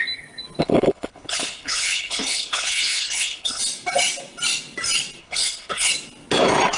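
A wire whisk beating béchamel sauce in a stainless steel saucepan, the wires scraping against the pot in a steady rhythm of about two strokes a second. A few louder strokes come near the end.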